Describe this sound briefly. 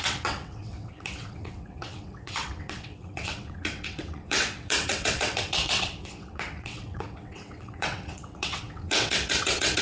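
White long-haired cat eating wet food from a bowl: short runs of quick, wet smacking clicks, several times.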